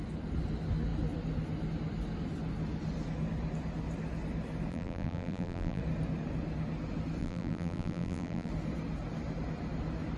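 Steady low rumble with a constant low-pitched hum running through it.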